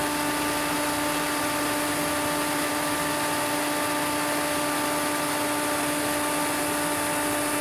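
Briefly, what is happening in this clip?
Snowmaking guns running: a steady machine hum held at one fixed pitch over a constant hiss of spraying air and water.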